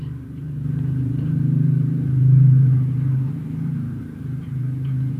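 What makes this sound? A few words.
vehicle engine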